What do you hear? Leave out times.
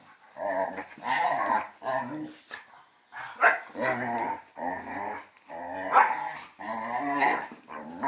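Dogs growling in rough play, a vizsla and a German shorthaired pointer play fighting.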